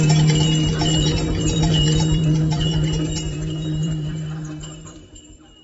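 Small hand-held percussion closing a drum solo: light, high, rapid ticking and ringing over a held low tone, the whole sound fading away to silence near the end.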